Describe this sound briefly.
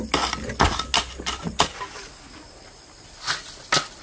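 Rocks knocking and clacking against each other as stones are handled and set in place, in irregular sharp knocks.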